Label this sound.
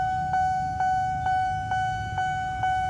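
crossing bell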